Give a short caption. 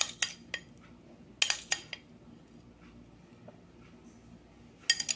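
Metal spoon clinking and scraping against a plate and a glass tumbler while banana pieces are spooned out. The sharp clinks come in about five short clusters, with quiet pauses between.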